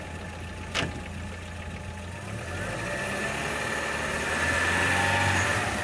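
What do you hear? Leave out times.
Chevrolet Niva SUV engine idling just after starting.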